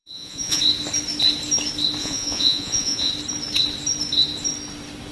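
A small songbird repeating a two-note phrase, a higher note then a lower one, roughly every half second, going quiet near the end. A steady low hum lies underneath.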